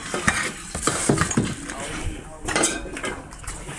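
Small metal clinks, knocks and rustles as metal engine parts are handled, an irregular run of short clicks with no steady sound under them.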